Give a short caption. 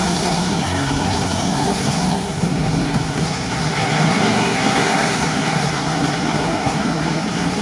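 UAZ off-road engine running and revving up and down several times as a UAZ stuck in deep swamp mud tries to drive out.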